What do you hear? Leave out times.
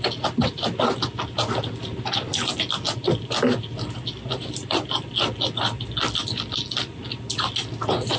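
Close-miked eating by hand: chewing with wet mouth and lip smacks, a dense, irregular string of sharp clicks, as mouthfuls of white rice, stir-fried yellow mustard greens and crisp fried fish are eaten.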